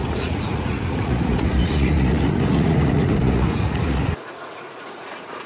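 A road vehicle passing on the highway, a low rumble that swells about three seconds in and cuts off abruptly about four seconds in, over a steady high whine.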